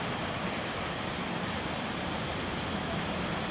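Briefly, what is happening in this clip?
Steady, even rushing noise of ocean surf breaking on a beach, mixed with wind.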